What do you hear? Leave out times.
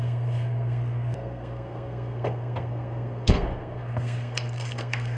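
Scattered rubbing and scraping with light knocks, over a steady low hum that changes abruptly several times.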